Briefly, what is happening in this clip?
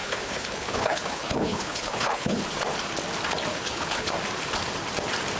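Steady rain falling on surfaces, an even, unbroken hiss.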